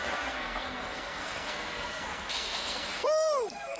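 Steady noisy ice-rink ambience, then about three seconds in one loud, high-pitched shout close by that rises and falls: a spectator cheering a goal in a youth ice hockey game.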